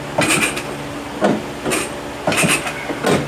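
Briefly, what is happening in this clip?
Hand pop-rivet gun setting a rivet through a window regulator in a steel car door: a run of sharp metallic clicks and clunks as the handles are worked.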